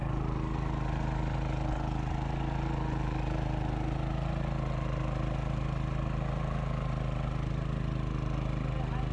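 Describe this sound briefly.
Small walk-behind power tiller's engine running steadily at an even pitch as the machine churns through a flooded rice paddy.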